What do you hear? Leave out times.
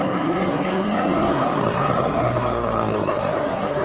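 Kubota D950 three-cylinder diesel engine running, its fuel injection restored. The throttle is worked by hand.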